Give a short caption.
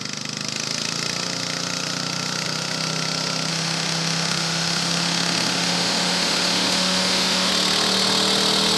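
Modified garden pulling tractor's engine running hard while it drags a weight-transfer sled.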